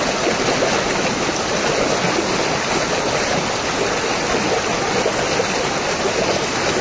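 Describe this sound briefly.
Shallow stream rushing steadily over flat rock.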